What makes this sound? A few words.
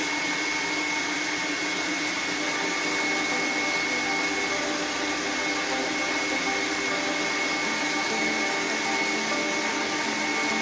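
stand mixer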